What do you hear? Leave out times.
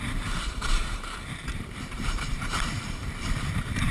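Skis sliding and scraping over groomed snow on a downhill run, with wind rushing over the microphone. A few sharp knocks stand out.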